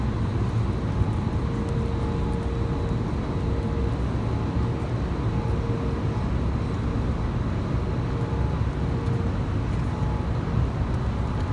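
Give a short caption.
Steady traffic noise from cars on a busy multi-lane city street, an even rumble with no single vehicle standing out.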